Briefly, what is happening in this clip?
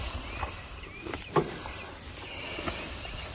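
Cattle and goats feeding at a pile of loose hay: dry straw rustling as they pull and munch at it.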